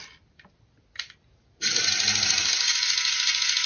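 Retract mechanism of a toy Batman grapnel launcher replica: a single click about a second in, then a steady mechanical whirr with a gear-like rattle from about two seconds in. The launcher is broken and its string is not retracting.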